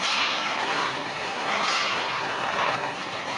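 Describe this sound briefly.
Borewell boring machine running: its engine and gear drive turn steadily, with repeated metallic clanks from the rotating drive.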